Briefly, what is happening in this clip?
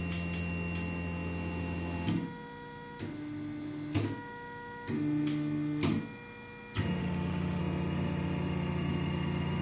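Stepper motors of a delta 3D printer running Marlin firmware, driving the carriages through a homing move.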